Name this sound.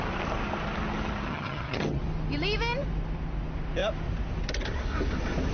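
car engine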